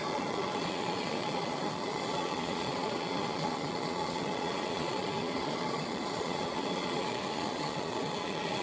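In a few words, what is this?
gas torch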